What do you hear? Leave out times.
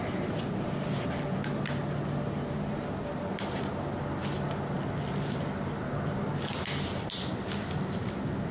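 A sheet of origami paper crackling and rustling under the fingers as it is folded and pressed into creases, in scattered crisp crackles.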